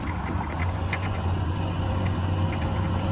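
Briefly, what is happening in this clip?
Small scooter engine running under way on a gravel road, with a scatter of sharp ticks over its hum.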